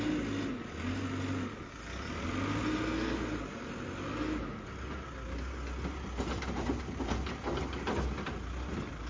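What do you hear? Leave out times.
Cat 424 backhoe loader's diesel engine running under load as the machine drives with a full front bucket, growing louder as it comes close.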